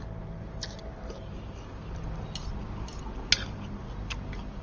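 Metal spoon and fork clinking and scraping against a plate of rice noodles during eating: a few scattered light clicks, with one sharper clink about three seconds in.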